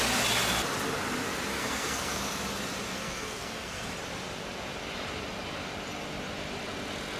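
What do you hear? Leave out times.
Airliner jet engine noise.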